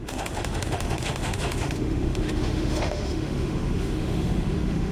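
Vehicle noise: a steady low rumble, with a run of rapid sharp clicks during the first two seconds.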